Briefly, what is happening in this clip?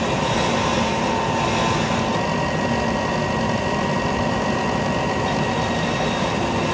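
Belt sander running steadily with a motor whine while the edge of a sheet-steel pipe cone is ground flat and square against the belt. The grinding hiss swells several times as the piece is pressed on and eased off.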